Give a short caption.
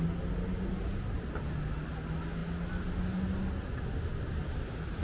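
City street traffic: a steady rumble of passing cars.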